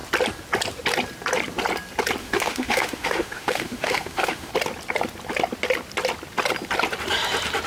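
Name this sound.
dog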